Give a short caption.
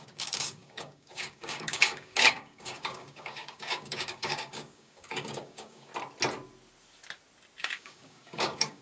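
Ratchet wrench clicking in quick runs as a transport-lock bolt is undone on a washing machine.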